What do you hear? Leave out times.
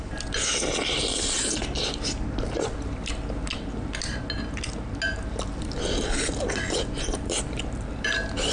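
Close eating sounds of samgyetang (ginseng chicken soup): wet chewing and smacking on chicken meat.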